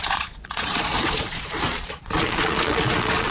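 Plastic packaging crinkling and rustling as party goods are handled and set down, a faint, irregular crackle.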